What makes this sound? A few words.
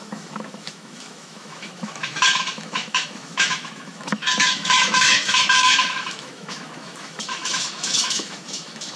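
metal jingle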